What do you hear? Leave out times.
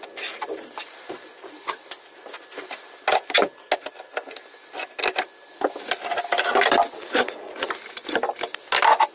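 Handling noise as a 15-inch woofer is fitted into a speaker cabinet: irregular faint taps, clicks and short scrapes of the driver's metal frame, screws and tools against the cabinet, with a few louder clusters along the way.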